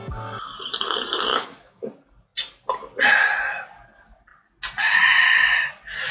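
A man sipping hot coffee from a cup: a run of about five noisy slurps and breathy sounds, each up to about a second long, with short gaps between them.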